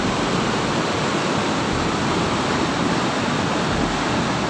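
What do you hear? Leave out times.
Steady, loud rushing of a swollen, muddy river in flood, with fast water churning through rapids.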